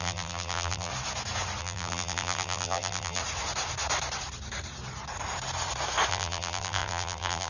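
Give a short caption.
Steady hissing background noise over a low rumble: traffic on the avenue behind the building.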